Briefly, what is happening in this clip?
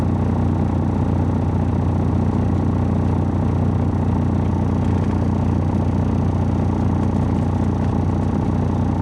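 Detroit Diesel Series 60 inline-six diesel of an MCI D4500 coach, heard from on board, running steadily at low speed.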